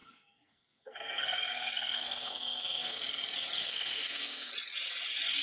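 A turning tool cutting into the end grain of a spinning wooden blank on a lathe, hollowing it out: a steady hiss of shavings coming off that starts about a second in and stops after about five seconds.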